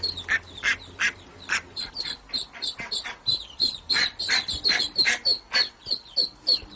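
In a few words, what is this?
duck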